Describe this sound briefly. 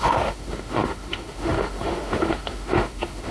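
Edible clay being chewed close to the microphone: a dense, irregular run of wet crunches and mouth clicks as a mouthful is worked.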